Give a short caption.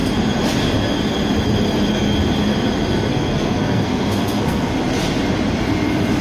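A train running at a station platform: a steady rumble with a low hum, a thin high tone above it, and a few sharp clicks.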